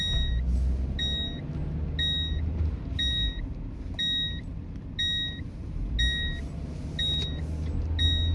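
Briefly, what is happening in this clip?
Car seatbelt warning chime.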